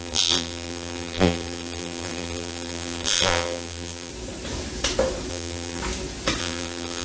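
A few sharp knocks and clinks of a spoon against a cooking pot while diced vegetables are stirred, the loudest about three seconds in.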